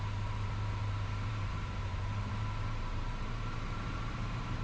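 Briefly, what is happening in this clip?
Cockpit noise of an Embraer Tupi's four-cylinder Lycoming piston engine and propeller running steadily during a landing approach.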